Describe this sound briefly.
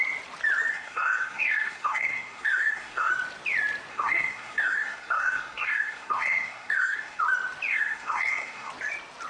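Female straw-headed bulbul (cucak rowo) calling continuously. The same short phrase of clear whistled notes, several of them falling steeply, repeats over and over without a pause.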